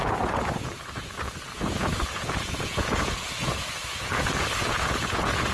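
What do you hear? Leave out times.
Gale-force storm wind buffeting a smartphone microphone in irregular gusts, with a rumble in the lows.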